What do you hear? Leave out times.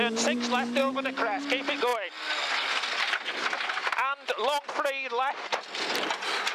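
Rear-wheel-drive rally car engines revving hard on a stage, the engine note rising and falling with throttle and gear changes.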